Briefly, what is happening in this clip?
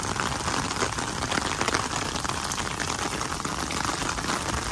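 Heavy rain falling steadily on wet pavement and puddles, a dense patter of drops.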